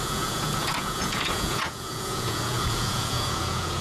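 An interior door being opened by its brass knob: a few sharp latch and knob clicks in the first two seconds, over a steady low hum.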